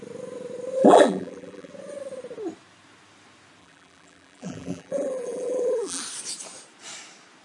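French bulldog making strange, drawn-out strained calls at a possum outside the window, in two bouts. A single sharp bark comes about a second in and is the loudest sound.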